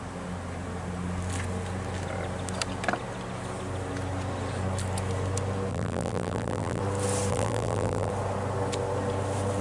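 Honeybees buzzing around an open hive, a steady drone made of several overlapping pitches that swells slightly, with a few light clicks from the frame being handled about two and a half seconds in.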